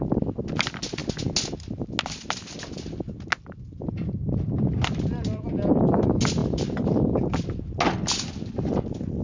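Rough stones being thrown down from a tractor trailer, landing with many irregular sharp clacks and knocks of stone on stone, over a low steady rumble.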